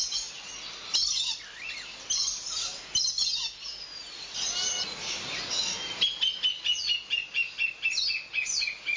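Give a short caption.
Many birds chirping and calling.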